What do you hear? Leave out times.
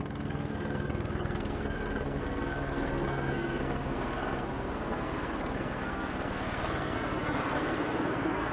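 A helicopter flying, its rotor beating in a rapid steady chop over a low drone.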